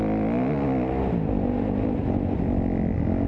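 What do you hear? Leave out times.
Dirt bike engines revving up and falling back again and again as they ride a trail, the pitch rising and dropping with the throttle through the whole stretch.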